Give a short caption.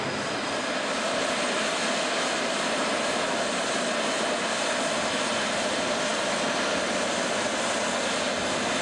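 F/A-18 twin jet engines running: a steady jet noise with a whine.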